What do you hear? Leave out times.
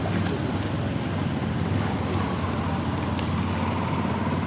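Steady low rumble and hiss of outdoor background noise, with a few faint ticks.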